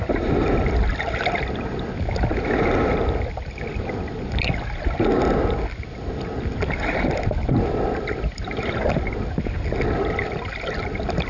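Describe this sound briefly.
Muffled underwater water noise from a snorkeler swimming with the camera underwater.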